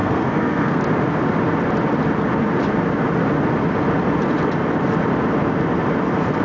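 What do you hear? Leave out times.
Steady rushing cabin noise inside a jet airliner in cruise, from the engines and the airflow over the fuselage, heard from a window seat, with a few faint ticks.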